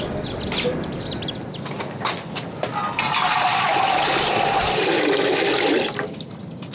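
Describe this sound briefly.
Farmyard poultry calling, with turkeys gobbling among them.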